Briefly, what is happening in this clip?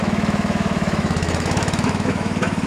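Sears Suburban 12 garden tractor's Tecumseh engine running steadily while the tractor plows snow.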